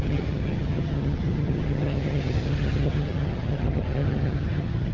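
Wind buffeting the microphone over the steady wash of sea surf, the wash swelling for a moment about halfway through.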